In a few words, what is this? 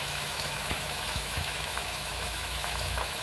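deep frying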